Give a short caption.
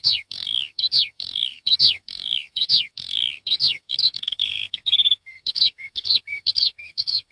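Eurasian skylark singing: a long, unbroken stream of rapid high chirps, trills and warbles.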